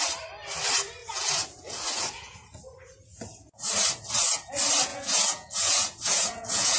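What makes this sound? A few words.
crosscut saw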